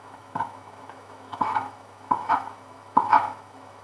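Knife slicing green olives into rings on a cutting board: a run of short taps as the blade meets the board, about five cuts, several coming in quick pairs.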